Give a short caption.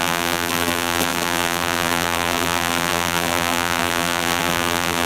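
Steady, even rush of water noise, cutting in and cutting off abruptly.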